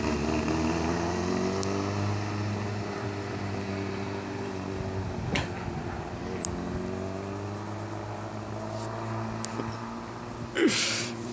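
Motorcycle engine running as it rides off down the street, its pitch rising and falling with the throttle and slowly fading with distance. A sharp click about six seconds in and a brief loud burst of noise near the end.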